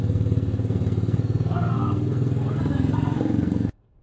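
A motorcycle engine running steadily close by, with voices over it in the middle; the sound cuts off abruptly just before the end.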